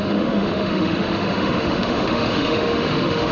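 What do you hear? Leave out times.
Steady mechanical rumble with a low hum from the Montu inverted roller coaster, its train in motion.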